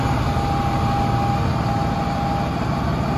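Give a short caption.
DAF LF230 box truck's diesel engine idling steadily: a low, wavering rumble with a constant high whine over it.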